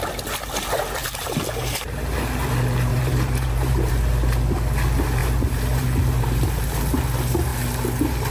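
An engine running steadily, a low drone with wind noise over it; the drone gets louder about one and a half seconds in.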